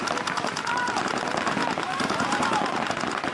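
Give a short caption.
Paintball markers firing rapid, continuous strings of shots, with voices shouting over them.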